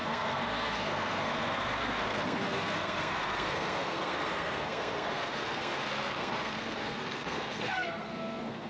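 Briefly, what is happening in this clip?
A 2019 Freightliner Cascadia day cab's Detroit diesel engine runs under load as the tractor is driven around a yard.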